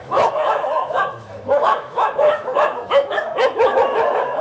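Many kennelled dogs barking at once, a steady din of overlapping barks and yips with no pause.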